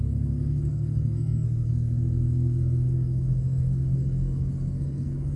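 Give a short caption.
Gasoline Ford Ranger pickup being driven, heard from inside the cab: a steady low engine hum with road noise.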